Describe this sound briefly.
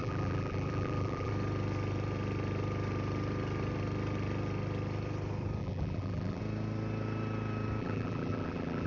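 Walk-behind lawn mower's 159 cc single-cylinder engine running steadily while the mower is pushed across grass, with small shifts in its note as the load changes.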